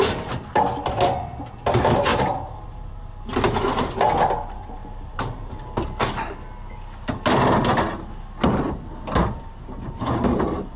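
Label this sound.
scrap metal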